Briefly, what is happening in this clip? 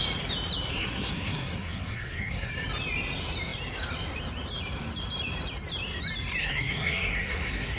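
Small songbirds singing.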